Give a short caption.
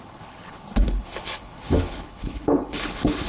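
Hands working pizza dough on a silicone baking mat: a string of irregular thumps and taps as the dough is pressed and patted out.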